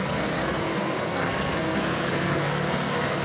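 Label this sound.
truck engine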